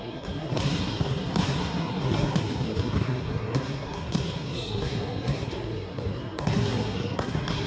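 Indoor volleyball rally in a large gym hall: sharp thuds of the ball being struck and hitting the floor, players' feet on the court and scattered voices, all with the hall's echo.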